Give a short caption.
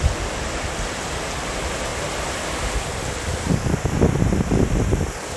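Heavy rain falling on a street, a steady hiss.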